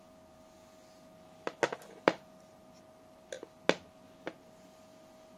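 A cluster of short, sharp clicks and taps as an open folding knife is handled, turned over and set down on a hard surface, the loudest a little after two seconds in. A faint steady hum runs underneath.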